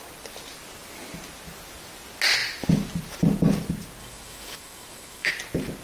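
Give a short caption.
Diagonal cutters snipping the wire leads of an electric motor's windings.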